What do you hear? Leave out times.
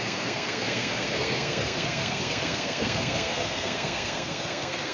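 Steady rushing of water pouring from the pool's wall cascade, an even hiss with no breaks.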